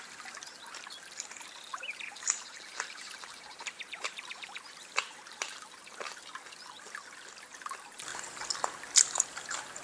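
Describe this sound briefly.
Wet eating sounds of someone chewing and sucking on steamed chicken feet: a long run of sharp, irregular wet clicks and smacks, with a few brief squeaky sucking sounds.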